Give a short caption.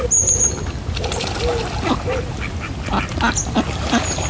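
Ducks calling on a pond: scattered short calls throughout, with repeated short, high, thin peeps.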